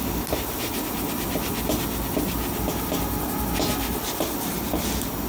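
A soft cloth rubbing over the head of a small guitar screw held between the fingertips, polishing it: faint scratchy rubbing with a string of light clicks.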